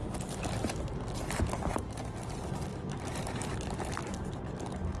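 Thin plastic wrapping around a drone rustling and crinkling as it is handled, a scatter of small crackles with one sharper click about two seconds in.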